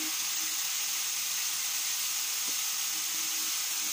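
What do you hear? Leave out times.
Electric angle grinder with a sanding disc running steadily against the edge of a palochina pine board, a motor whine under the hiss of the abrasive on the wood, the whine wavering as the disc is pressed on and eased off.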